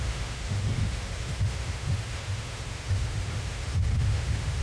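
Heavy rain falling steadily, with low rolling thunder rumbles underneath that swell about four seconds in.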